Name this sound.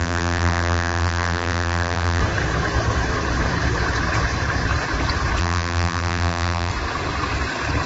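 stream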